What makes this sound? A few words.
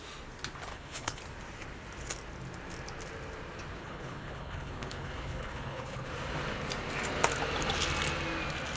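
tool handling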